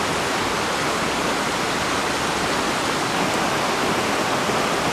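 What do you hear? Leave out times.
A shallow mountain stream rushing steadily over rocks and riffles.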